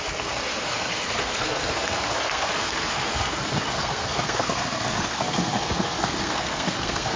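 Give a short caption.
A small stream running over rocks, a steady rush of water, with a couple of brief sharp knocks.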